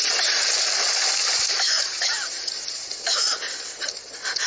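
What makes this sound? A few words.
water splashing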